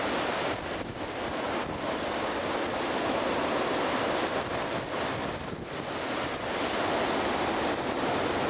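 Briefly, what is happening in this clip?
Ocean surf breaking on a sandy beach.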